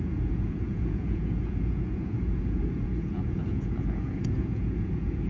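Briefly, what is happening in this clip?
Inside the cabin of a Boeing 737-800 on approach: a steady, deep rumble of its CFM56 jet engines and the airflow over the fuselage, heard from a window seat beside the wing.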